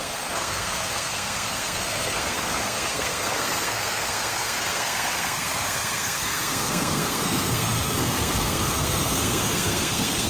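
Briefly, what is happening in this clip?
Steady rushing of a mountain stream, an even hiss of running water.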